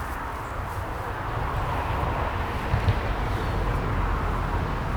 Soundscapes > Nature
field recordind Whitegate chuchyard cheshire england 20-may-2025
Recorded in church yard of a Cheshire village 20-May-2025 at 2pm. Birdsong, trees, some wind, and also traffic from the nearby narrow road that cuts through the village.
ambience, birds, daytime, England, exterior, field-recording, nature, Village